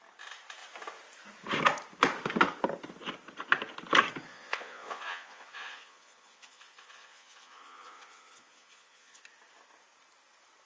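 Clicks, taps and rustling of small plastic and metal clock-motor parts and wires being handled. The handling is busiest from about one and a half to four and a half seconds in, then dies down to a few faint ticks.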